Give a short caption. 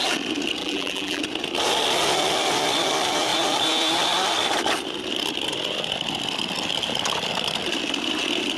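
Chainsaw running and cutting through wooden posts, the engine revving up and down between cuts.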